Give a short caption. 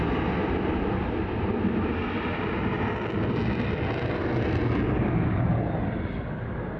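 Eurofighter Typhoon's twin EJ200 turbofan engines making a loud, sustained jet noise as the fighter flies past.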